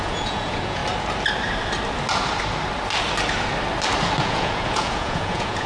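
Badminton rally: rackets striking the shuttlecock with sharp cracks about once a second, over the steady hum of the arena.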